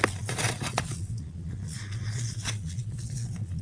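Plastic DVD case being picked up and turned over on carpet: a few light clicks and scrapes, most in the first second and a half, over a steady low hum.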